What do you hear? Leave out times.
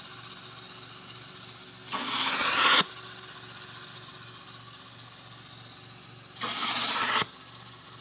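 Carpet-cleaning extraction machine running with a steady hum as an upholstery tool is worked across a fabric sofa.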